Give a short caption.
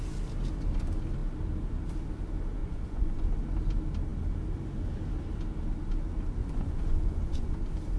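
Car driving along a road: a steady low rumble of engine and road noise with a few faint clicks.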